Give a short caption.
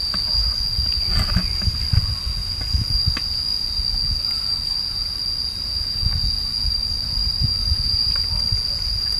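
Insects trilling.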